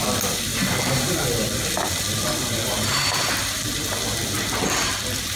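A steady sizzling hiss, with several sharp clinks of a metal serving spoon and fork against ceramic plates as slices of grilled steak are served.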